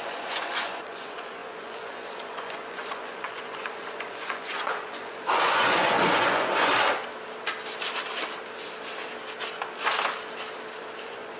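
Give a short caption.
A sheet of paper rustling and crinkling as it is pressed and creased over the edges of a 3D printer's aluminium frame to trace a template, with two loud bursts of crumpling and scattered light taps and clicks. A faint steady hum runs underneath.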